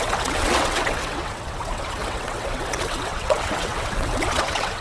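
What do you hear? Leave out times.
Graphite pencil scratching on paper in a run of uneven drawing and shading strokes.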